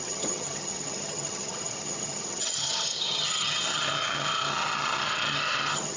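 Bench grinder running, then a mild steel tool blank pressed against the spinning wheel about two and a half seconds in, giving a loud grinding hiss for about three and a half seconds that stops abruptly when the blank is lifted off; this is the top rake of a left-hand lathe tool being ground. A short click near the end.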